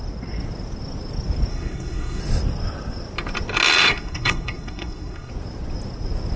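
Hex key turning out a steel bolt from a motorcycle's passenger-peg bracket: light metal clicks, a short metallic rattle about three and a half seconds in, then a few more small clicks. A steady high insect trill runs underneath.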